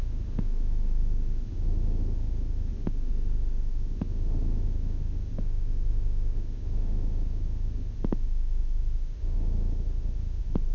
Linden, Randburg, South Africa - My Purring Cat
Lying in Bed. My cat next to me. Primo EM172's to Sony ICD-UX512F.
7 August 2016